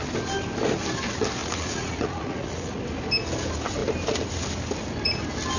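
Shop checkout: a barcode scanner beeps three times while plastic goods knock down onto the counter and a plastic carrier bag rustles.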